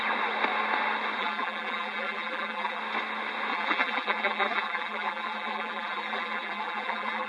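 CB radio receiver on channel 28 putting out steady static hiss with a faint low hum through its speaker: an open channel with no station readable, between long-distance skip transmissions. A few faint crackles come through about four seconds in.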